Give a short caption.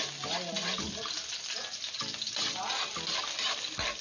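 Chopped garlic sizzling in hot oil in a wok, with a steady hiss, while a spatula stirs it and clicks and scrapes against the pan, a few knocks standing out louder.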